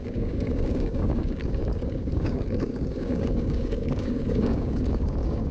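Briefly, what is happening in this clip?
Steady wind buffeting on a handlebar-mounted camera microphone, mixed with the rumble and rattle of mountain bike tyres rolling downhill over a loose gravel dirt track.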